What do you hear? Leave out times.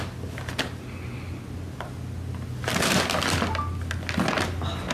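Brown kraft packing paper crinkling and rustling in irregular crackles as cats move and pounce in it, with three louder bursts of crumpling.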